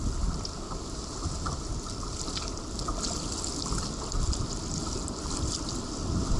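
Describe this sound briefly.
Sea water splashing and lapping around a kayak as it is paddled, with scattered drips and splashes and some wind rumble on the microphone.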